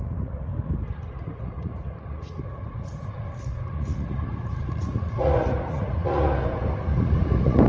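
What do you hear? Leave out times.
A diesel-hauled freight train passing close by.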